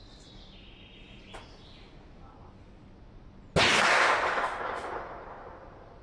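A single rifle shot from a Mauser bolt-action rifle chambered in .300 Savage about three and a half seconds in. The report is very loud and echoes for a couple of seconds under the covered firing line.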